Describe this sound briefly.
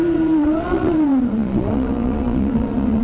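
Kawasaki Z900's inline-four engine accelerating hard through the gears on the road. Its pitch climbs under throttle and drops sharply at each shift, several times, over steady wind and road noise.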